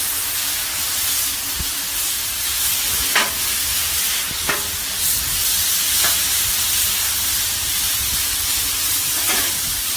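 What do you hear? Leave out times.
Raw bite-size chicken thigh pieces sizzling steadily on a hot Blackstone steel flat-top griddle, freshly put on. A scatter of sharp pops comes through the sizzle.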